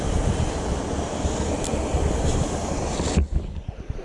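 Small mountain stream rushing over rocks in a steady hiss, with low, uneven wind rumble on the microphone. The hiss drops away suddenly near the end, leaving the low rumble.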